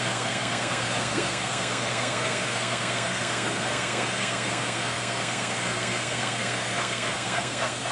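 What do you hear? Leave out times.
Miele W3033 front-loading washing machine spinning, its drum turning at speed.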